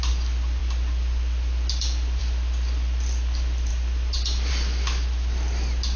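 Computer mouse buttons clicking: a few sharp clicks, the loudest in quick pairs about two seconds apart, over a steady low hum.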